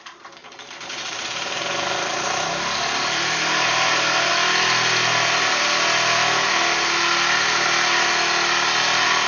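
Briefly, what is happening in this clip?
Wilesco D20 model steam engine running fast under live steam, a steady mechanical beat over a hiss of steam.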